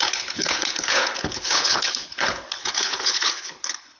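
Action figure box being opened by hand: irregular rustling, scraping and crackling of cardboard packaging and its clear plastic tray, breaking off briefly near the end.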